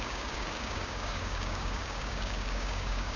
Soundscapes > Other
A recording of water passing through a culvert and over a small weir. Traffic in the background.
field-reording, flow, stream, water, weir